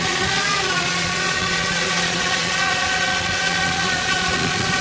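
Quadcopter drone's propellers whining steadily in flight, several tones at once, the pitch dipping briefly about a second in.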